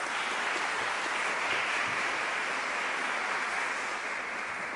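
Audience applauding after a talk, the clapping dying away near the end.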